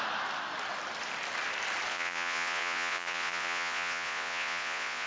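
Live theatre audience applauding steadily at the end of a comedy sketch, beginning to die away near the end.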